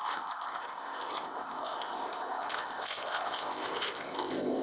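Close-miked chewing and crunching of dried seaweed, with crisp crackles in clusters at the start and again about three seconds in.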